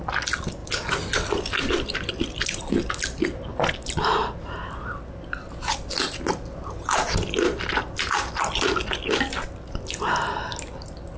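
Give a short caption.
Close-miked crunching and chewing of kimchi, a dense run of quick, uneven crunches.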